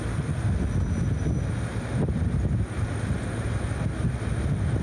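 Wind buffeting a phone's microphone outdoors: a loud, uneven low rumble.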